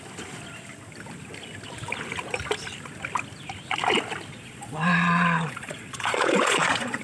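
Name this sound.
water splash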